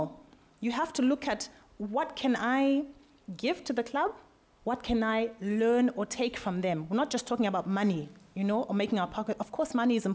VHS, Hamm, Germany - Something is starting here...
these recordings were made during a workshop at the “Empowerment-Day” for Yes-Afrika e.V. on 5 July in Hamm. The forthcoming Yes-Afrika Women’s Forum and its celebratory playlist are outcomes of the women’s conversations you are listening to here....
Celebratory Playlist:
5 July 2014